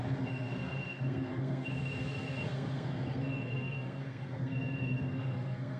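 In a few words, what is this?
forklift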